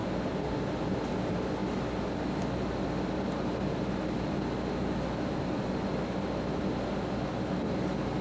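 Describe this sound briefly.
Steady low hiss with a faint hum: indoor room tone with no distinct event.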